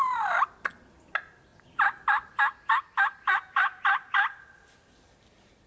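A series of nine turkey yelps, about three a second, preceded by a short falling note and two sharp clicks.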